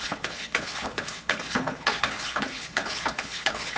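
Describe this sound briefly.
Hot beer wort being stirred fast with a paddle in a stainless steel brew pot to whirlpool it, so the hops settle in the centre. The liquid swishes and sloshes, with a quick run of knocks and scrapes from the paddle against the pot.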